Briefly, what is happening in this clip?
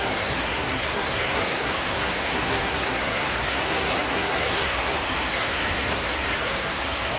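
Steady, even rushing of sea surf, with no single wave standing out.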